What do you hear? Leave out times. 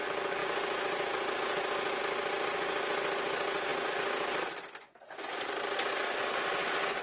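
Janome electric sewing machine stitching in two runs.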